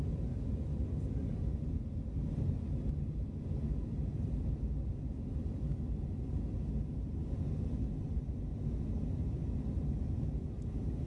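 Steady low rumble of a jet airliner's cabin in cruise flight: engine and airflow noise heard from inside the cabin.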